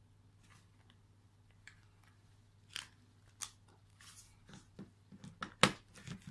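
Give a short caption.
A Casio fx-3600Pv calculator and its soft black folding case being handled and laid down on a desk mat: scattered small plastic clicks, taps and rustles.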